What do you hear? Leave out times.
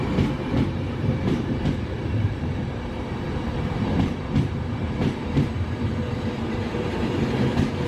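Intercity Notte passenger coaches rolling past on the adjacent track: a steady rumble of steel wheels on rail with repeated clacks over the rail joints.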